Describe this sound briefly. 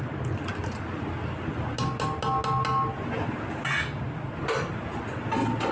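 Metal spoon clinking and knocking against a large aluminium cooking pot.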